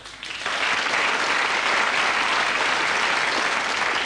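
Studio audience applauding, swelling within the first second and then holding steady.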